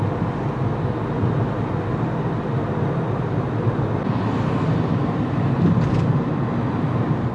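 Steady low rumble and hiss of a car's road and engine noise, heard from inside the cabin while driving.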